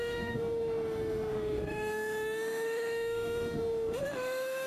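Motorcycle engine running at high revs, a steady high-pitched drone over rushing wind noise. Its pitch jumps up briefly about four seconds in and then holds slightly higher.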